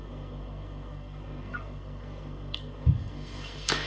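A man tastes beer from a glass: a low gulp about three seconds in, then a sharp lip smack just before the end, over a steady low hum.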